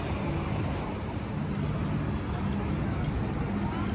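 Steady low outdoor rumble with the faint voices of a crowd of people walking.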